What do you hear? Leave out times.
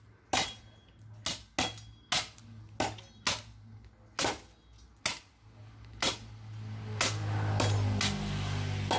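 Machete blows chopping into wooden stumps.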